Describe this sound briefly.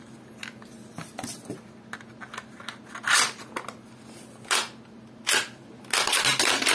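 Sharp plastic clicks and clacks from a 3D-printed TT-33 pistol model worked by hand, its slide and magazine handled.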